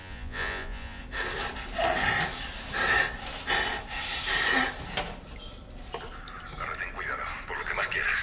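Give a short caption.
A man's heavy breathing and low, muffled voices in a cramped space.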